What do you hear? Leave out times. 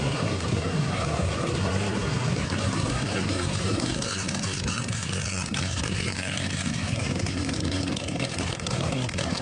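Curtiss P-40 Warhawk's liquid-cooled V-12 piston engine running at low taxiing power as the fighter rolls past and away.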